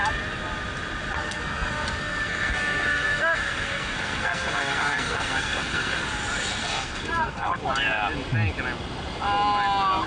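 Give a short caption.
Zip-line trolley pulleys running along the steel cable.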